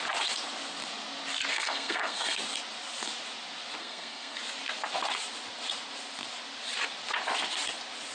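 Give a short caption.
Pages of a glossy photobook being turned and handled: scattered short paper rustles and light taps, some coming in quick clusters.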